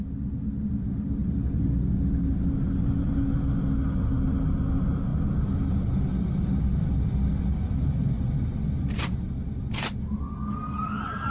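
A steady low rumble with two sharp clicks about two-thirds of the way through. Near the end a siren starts wailing in, its pitch wavering and falling.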